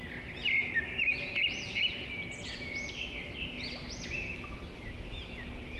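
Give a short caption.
Small birds chirping.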